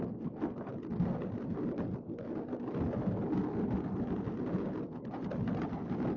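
Dense barrage of many distant fireworks going off at once: countless overlapping bangs and crackles that merge into a steady, unbroken rumble.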